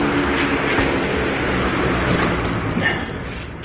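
Box fan whirring as it coasts down after being switched off, fading gradually and dropping away near the end.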